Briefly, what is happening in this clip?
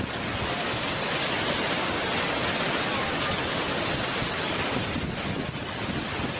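Waterfall: white water pouring over rock, a loud, steady rush with no pitch or rhythm.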